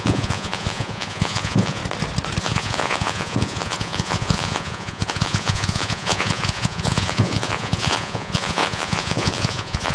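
Fireworks going off in rapid succession: a dense, irregular barrage of sharp cracks and pops, several each second.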